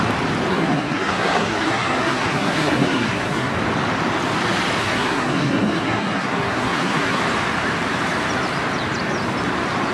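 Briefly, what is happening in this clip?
Steady beach ambience of surf and wind, with wind rumbling on the microphone.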